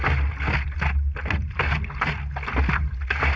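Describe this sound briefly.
Water slapping and splashing around a stand-up paddleboard and its paddle strokes, recorded by a board-mounted GoPro with a steady low wind rumble on its microphone.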